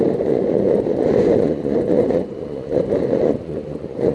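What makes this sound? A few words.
wind noise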